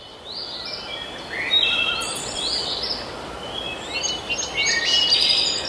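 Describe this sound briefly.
Birds chirping, a busy string of short, high calls over a faint steady outdoor hiss, starting after a moment of silence.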